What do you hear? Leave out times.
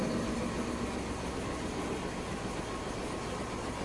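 KTM Class 26 diesel-electric locomotive running as it pulls slowly past, a loud steady engine rumble.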